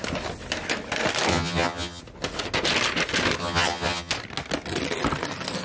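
Paper wrapping sheet rustling and crinkling with dense crackles as it is handled and peeled off a new laptop, loudest in the middle and cutting off suddenly near the end.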